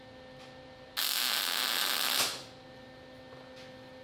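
MIG welder laying a single tack weld: a loud arc crackle starts suddenly about a second in, lasts just over a second and fades out, over a steady electrical hum.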